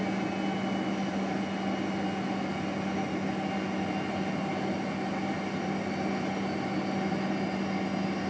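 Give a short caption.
Boeing 767-300ER cabin noise while taxiing, the jet engines at low thrust.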